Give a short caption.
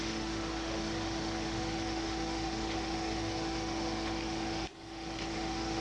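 Steady mechanical hum with several fixed tones, like an air-conditioning unit or fan running.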